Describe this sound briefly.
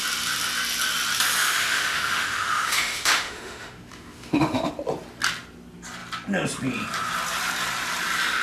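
Clicks and knocks of plastic slot cars and the hand controller being handled on the track.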